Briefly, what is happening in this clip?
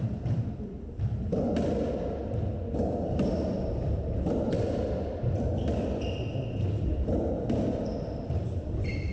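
Racketball rally: the rubber ball struck by rackets and smacking off the walls and wooden floor of a squash court in quick, irregular succession.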